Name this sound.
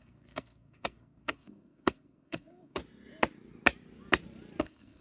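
tamping stick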